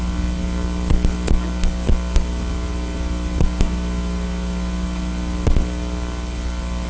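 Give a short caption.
Steady electrical mains hum from the audio system with the microphone muted, broken by sharp clicks and knocks.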